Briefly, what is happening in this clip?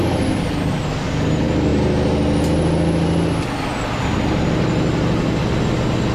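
Kenworth W900's diesel engine accelerating up through the gears, heard from the cab: its pitch climbs in each gear and drops at each of four upshifts, with a high turbo whine rising and falling along with it.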